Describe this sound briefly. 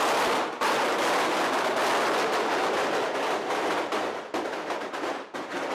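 A long string of firecrackers going off in rapid, almost continuous crackling, loud.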